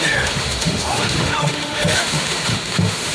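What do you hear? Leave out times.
A weighted sled being dragged across asphalt, a steady scraping rumble.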